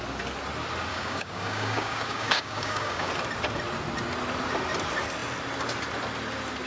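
Safari game-drive vehicle's engine running as it drives slowly over rough bush ground, with a few short knocks and rattles from the vehicle along the way.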